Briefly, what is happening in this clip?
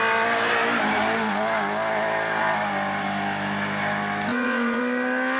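Hill-climb race car's engine revving hard as it climbs toward the listener.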